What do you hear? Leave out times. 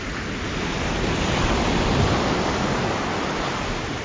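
Ocean wave breaking on the shore.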